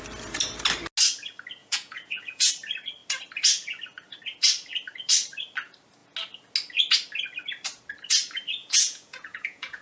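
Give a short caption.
Budgerigar chirping.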